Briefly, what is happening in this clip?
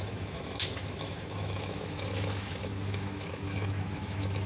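Raw lungs being washed and handled by hand in a stainless steel sink: scattered wet squelches and small knocks.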